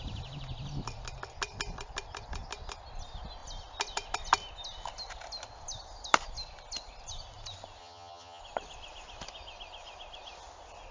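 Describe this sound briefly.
Camp cooking gear clicking and clinking in irregular sharp knocks over a steady hiss, with a small bird trilling and chirping now and then.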